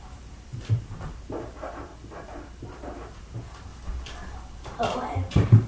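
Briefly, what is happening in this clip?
Sporadic knocks and bumps from children moving at their desks.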